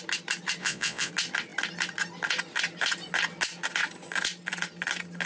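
Knife finely chopping banana flower in quick, even strokes, several a second, each a sharp tap.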